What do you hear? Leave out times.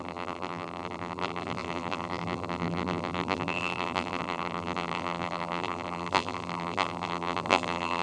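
Renfe multiple unit rolling slowly past at close range, its motor hum and running noise growing louder as it approaches.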